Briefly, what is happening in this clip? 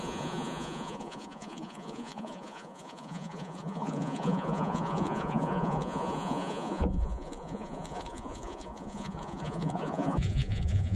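Scuba diver breathing underwater through a regulator.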